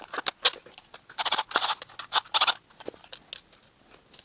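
Plastic parts and small screws being handled as a Roomba wheel module's plastic gearbox housing is taken apart: faint, irregular scratchy clicks and rattles in two short clusters, with no motor sound.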